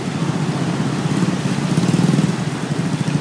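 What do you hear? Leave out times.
Slow road traffic passing close by: small motorcycle engines.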